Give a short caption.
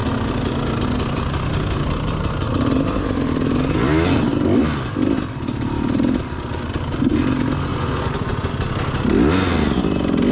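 Two-stroke KTM 250 EXC enduro bike engine being ridden over rough ground.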